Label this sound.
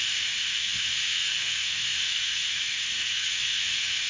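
model locomotive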